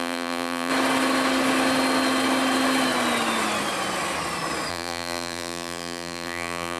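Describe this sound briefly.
Electric motor of a RIDGID power pipe threading machine running with a steady whine.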